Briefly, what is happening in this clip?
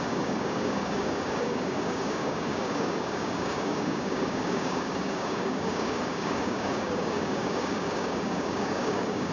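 Steady rush of sea water along the bow of a Hurtigruten coastal ship under way, mixed with wind on the microphone.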